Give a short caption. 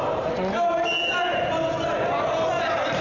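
Players' voices and shouts echoing in a gymnasium, with the thuds of a volleyball being hit and bouncing during a rally.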